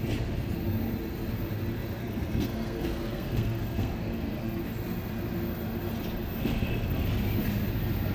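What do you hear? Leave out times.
Open hopper cars of a CSX freight train rolling past: a steady low rumble of steel wheels on rail.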